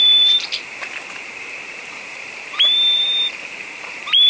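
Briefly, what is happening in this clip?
Repeated whistled bird call.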